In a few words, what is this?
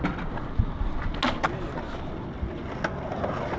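skateboard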